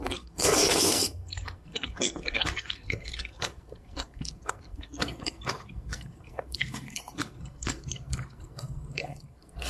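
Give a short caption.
Close-miked mouth sounds of eating kimchi gamjatang, a spicy pork-bone stew.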